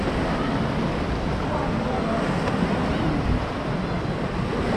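Sea waves washing in steadily, with wind noise on the microphone.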